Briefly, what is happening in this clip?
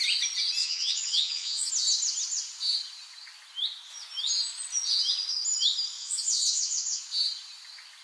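Birds chirping and singing.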